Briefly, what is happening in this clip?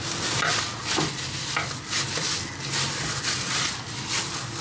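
Dough being kneaded by a hand in a plastic glove: a continuous crinkling and crackling of the glove.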